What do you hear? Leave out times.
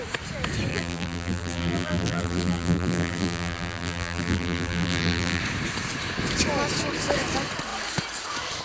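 Children's voices and shouts in the background over wind noise.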